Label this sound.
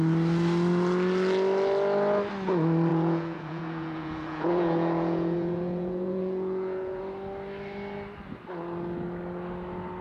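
race car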